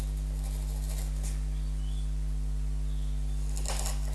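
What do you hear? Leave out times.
Steady electrical hum throughout, with a few short scraping cuts of a sharp chisel paring pine end grain down to the knife lines.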